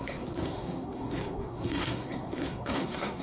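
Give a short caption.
A person chewing a mouthful of lettuce wrapped around food, with soft crunches and wet mouth clicks now and then. The loudest click comes just after it starts.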